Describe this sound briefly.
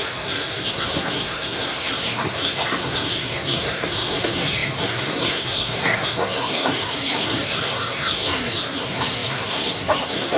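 A flock of chickens, faint: hens clucking and chicks cheeping, with many short high peeps throughout.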